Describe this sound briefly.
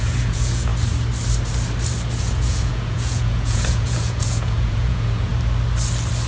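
Foam brush stroking acrylic paint onto paper.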